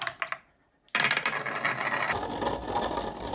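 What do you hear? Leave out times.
Many glass marbles rolling and clattering down a wooden marble-run track with a wavy groove: a dense, fast stream of clicks and rattles. It comes in several runs broken by short silences, and the last run is quieter.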